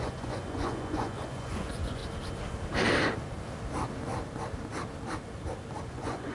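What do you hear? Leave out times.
Fountain pen nib scratching faintly across sketchbook paper in many short strokes.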